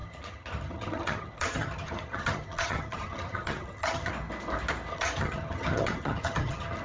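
Tennis balls being hit and bouncing during a forehand drill: a sharp strike roughly every second or so, with lighter taps in between.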